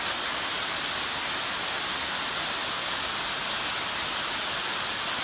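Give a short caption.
Waterfall cascading down sloping rock ledges.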